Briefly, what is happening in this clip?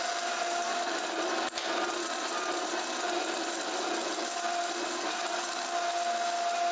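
Power saw with a narrow vertical blade running steadily and cutting a slot in an aluminium plate: a constant motor whine over a hissing rasp of blade on metal, the whine dipping briefly a few times as the cut is worked.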